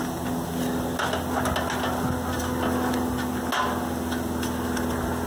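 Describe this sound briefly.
A dishwasher on a hand truck being wheeled and tipped, giving a few sharp knocks and rattles.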